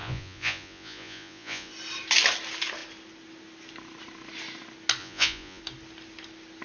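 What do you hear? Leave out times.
Scattered metallic clinks and clicks of a wrench and socket on a Ford 8N tractor engine's cylinder head bolts as they are torqued down, with a faint steady hum underneath.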